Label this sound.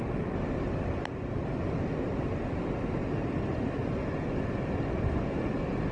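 outdoor ambience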